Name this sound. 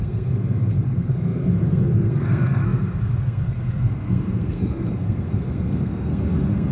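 car wash dryer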